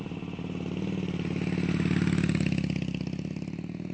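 Motorcycle engine running with a rapid, pulsing beat that swells in the middle, then begins to rise in pitch near the end as it is revved.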